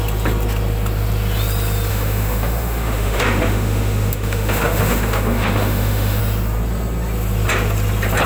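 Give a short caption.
Hitachi hydraulic excavator's diesel engine drones steadily, heard from inside the cab, with repeated clunks and knocks as the boom and bucket scoop mud from a ditch and dump it.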